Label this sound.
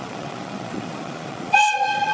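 train horn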